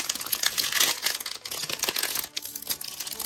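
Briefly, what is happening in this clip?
Plastic wrapping of a Zuru 5 Surprise toy ball being crinkled and torn open by hand, a steady run of crackling rustles.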